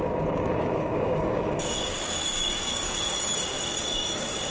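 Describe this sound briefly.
Military jet aircraft in flight.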